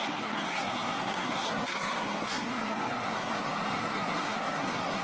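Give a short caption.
Tracked excavator's diesel engine running steadily as the machine travels.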